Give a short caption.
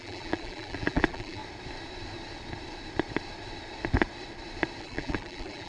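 Mountain bike rolling down a loose gravel track.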